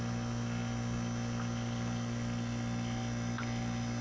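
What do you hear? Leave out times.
WaterFurnace geothermal heat pump running with a steady low hum while it is being recharged with refrigerant.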